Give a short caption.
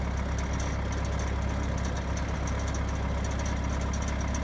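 Bobcat B300 backhoe loader's diesel engine running steadily while the loader hydraulics are worked.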